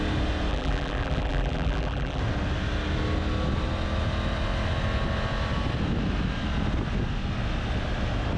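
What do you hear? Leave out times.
Triumph Tiger 900 Rally Pro's three-cylinder engine running under way, its note rising and falling gently several times with the throttle, over a steady low rush of wind noise.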